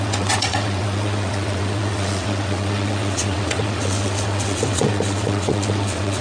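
Sharp metallic clinks and small rattling ticks from handling the parts of a stainless-steel canister filter: a cluster about half a second in, then a run of taps and ticks over the last few seconds, over a steady low hum.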